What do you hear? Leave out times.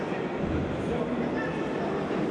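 Spectators chattering in a large sports hall.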